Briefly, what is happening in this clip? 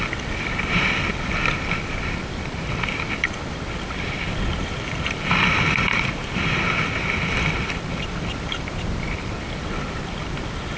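Small waves lapping and washing against a rocky lakeshore in a steady breeze.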